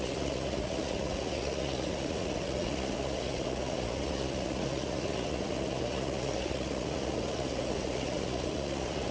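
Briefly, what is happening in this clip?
Propeller aircraft's engine idling steadily on the ground, a constant drone with the propeller turning and no change in engine speed.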